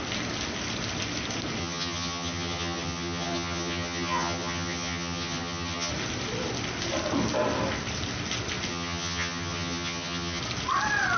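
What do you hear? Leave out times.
Steady rain falling, an even hiss.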